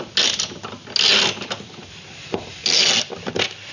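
Socket ratchet wrench clicking in several rasping bursts as it is worked back and forth, loosening the bolts that hold a mill's Z-axis column to its wooden shipping board.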